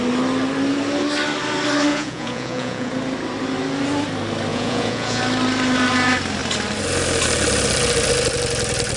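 Vintage BMW flat-twin racing motorcycle engine running at low to moderate revs, its pitch rising and falling several times as it rolls at pit-lane speed.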